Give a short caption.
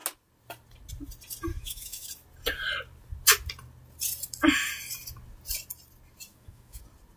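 Wooden sticks and cardboard being handled and knocked together as a homemade toy bow and arrow is readied: scattered clicks and knocks with a few short scraping rustles.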